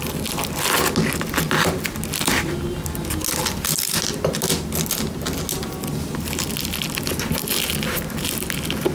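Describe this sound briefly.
Soft air-dry clay being pulled apart, stretched and squeezed by hand, giving a run of small crackles, pops and tearing sounds with a few sharper snaps.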